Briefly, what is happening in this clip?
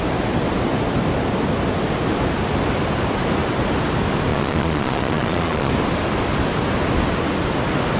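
Steady rushing of falling water from a tall waterfall, an even wash of noise.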